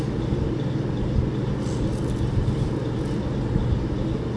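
Steady low background rumble, the kind a room's hum or distant traffic makes.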